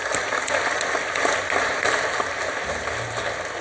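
Audience applauding, the clapping thinning out and fading toward the end.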